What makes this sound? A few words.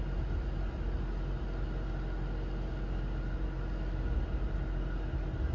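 diesel engine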